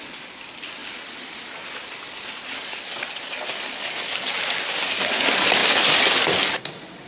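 Mountain bike tyres rolling and crackling over dry fallen leaves and dirt, growing louder as the bike approaches and rushes past close by, with two sharp knocks as it passes. The sound cuts off suddenly near the end.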